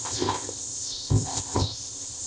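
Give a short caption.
A few light knocks and rustles from a cork decoy being handled and taken down from a shelf, over a steady faint hiss.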